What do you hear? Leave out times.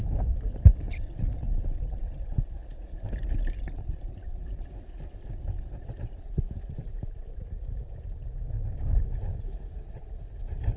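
Muffled underwater rumble and sloshing of river water around a submerged camera, with scattered dull knocks and a faint steady high tone, as a spearfisher moves under water.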